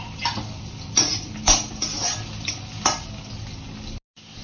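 Sliced onions sizzling in hot oil in a kadhai, with a metal slotted spatula scraping and clinking against the pan as they are stirred, about six strokes in the first three seconds. The sound drops out briefly near the end.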